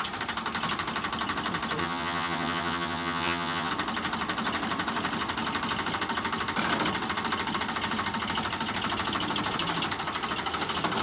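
Sonalika DI-745 III tractor's three-cylinder diesel engine idling steadily, running again after its flywheel ring gear was replaced.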